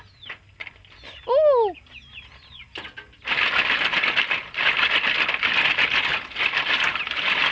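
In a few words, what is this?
washing snails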